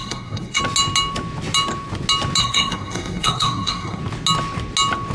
enscherange, rackesmillen, plansichter - enscherange, rackesmillen, mill stone
On the first floor of the historical mill. The sound of the signal bell at the mill stone.
Im ersten Stock der historischen Mühle. Der Klang der Signalglocke am Mühlstein.
Project - Klangraum Our - topographic field recordings, sound objects and social ambiences